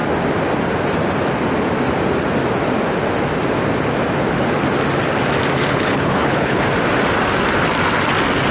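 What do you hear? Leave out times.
Fast-flowing floodwater rushing over a road, a steady rush of noise.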